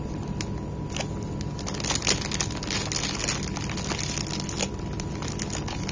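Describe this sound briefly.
Clear plastic bags crinkling and rustling in the hands as sandwiches are bagged and the bag necks twisted and tied with curling ribbon, in irregular crackles.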